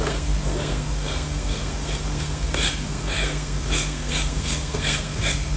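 Felt-tip marker strokes scratching on paper as a picture is coloured in. Faint strokes at first, then a louder run of about seven quick strokes from about three seconds in, over a steady low hum.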